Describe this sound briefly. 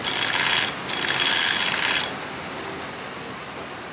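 Steel knife blade ground on a running belt grinder in short passes.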